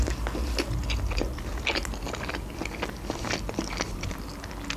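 Close-up chewing of a mouthful of sushi roll with the mouth closed: a steady scatter of soft wet mouth clicks and light crunches.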